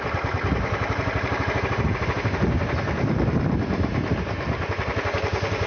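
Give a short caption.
Motorcycle engine running while the bike rides along, a steady rapid pulsing.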